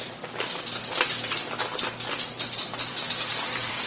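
Padded paper mailing envelope handled and turned over in the hands, giving an irregular crinkling and rustling.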